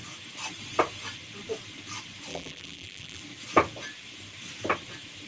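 Kitchen knife slicing bitter melon thinly on a cutting board: a few irregularly spaced knocks of the blade on the board, the loudest about a second in and near four seconds in.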